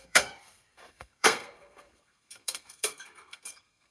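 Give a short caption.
Metal camp cookware and utensils being handled and set down: a busy run of clinks and clatters.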